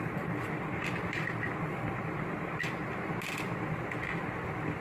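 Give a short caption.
Clear plastic parts of a Stage Act Humanoid display stand clicking and tapping as they are fitted together by hand: about six short sharp clicks.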